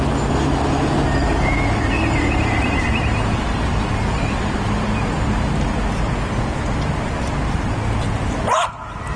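Steady traffic rumble, with a few short, high yips from a small dog about one and a half to two and a half seconds in. A sharp, loud burst comes near the end.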